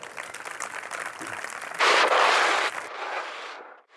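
Audience applauding and cheering. It swells louder for about a second midway, then thins and fades away.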